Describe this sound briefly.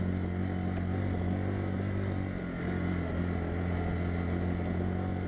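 Bajaj Boxer 150's single-cylinder four-stroke engine running under way at low speed.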